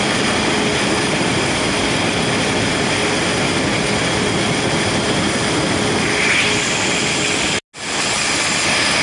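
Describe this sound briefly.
Loud, steady din of an aluminium can production line: conveyors and machines running continuously, a dense noise with faint steady hums.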